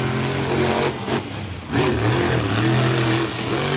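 Monster truck engines at full throttle, racing side by side off the start. The engine note dips briefly about two seconds in, then climbs again.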